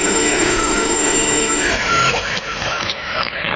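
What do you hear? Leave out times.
Shortwave receiver hiss from a software-defined radio in USB mode, with no station coming through strongly.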